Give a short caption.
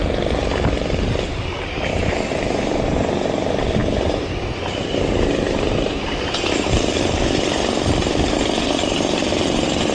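Riding noise from a bicycle rolling over brick paving.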